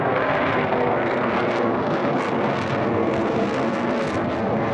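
Lockheed Martin F-22 Raptor's twin Pratt & Whitney F119 turbofan engines, a steady loud jet roar as the fighter flies overhead in a banking turn.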